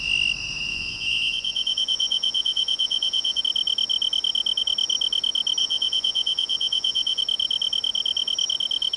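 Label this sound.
tree cricket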